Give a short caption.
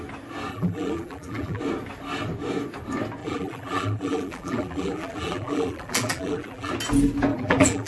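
Old Ruston stationary diesel engine being hand-cranked to start: a rhythmic clatter and rasping from the crank handle and the turning flywheel.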